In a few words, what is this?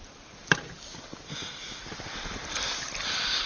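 water waves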